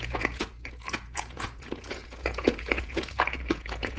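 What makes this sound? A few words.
eating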